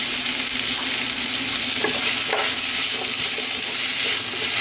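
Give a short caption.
Sliced bell peppers and onions sizzling in a hot oiled pot as they are sautéed and stirred: a steady frying hiss.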